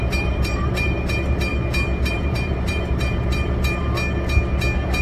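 Railroad grade-crossing signal bell ringing with evenly spaced rapid strikes, about four a second, over a steady low hum: the warning that the crossing signals are active.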